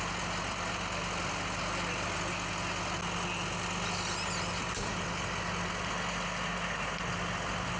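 Emergency vehicles idling: a steady engine rumble with a low hum. A single sharp knock sounds about four and a half seconds in, and the rumble thins out near the end.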